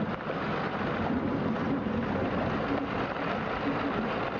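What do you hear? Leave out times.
Steady rumble of a vehicle's engine and tyres on a dirt road, heard from inside the cab.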